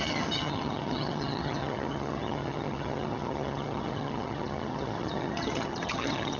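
Steady outdoor hiss at the water's edge, with a few faint high chirps just after the start and again near the end.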